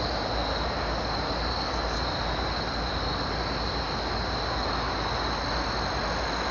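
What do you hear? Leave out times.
Steady low rumble of a distant approaching CSX diesel freight train, under a continuous high trilling chorus of night insects.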